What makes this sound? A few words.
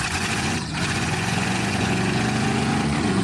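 car engine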